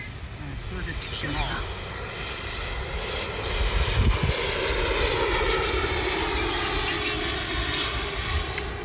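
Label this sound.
RC jet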